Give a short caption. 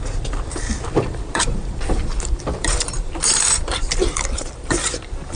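Metal spoons scraping and clinking against metal serving trays as two people hurriedly scoop fried rice, with chewing in between. The clinks come irregularly throughout, over a low steady rumble.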